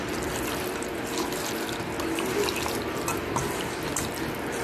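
A hand squishing and turning raw chicken wings in a wet marinade in a stainless steel bowl: faint wet squelches and small scattered clicks over a steady low hiss.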